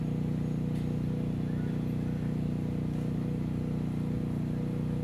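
A steady low machine hum with a thin, constant tone above it, unchanging throughout.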